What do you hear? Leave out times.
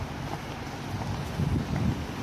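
Wind rumbling and buffeting on a phone microphone, with irregular footsteps and small scuffs on a dirt trail.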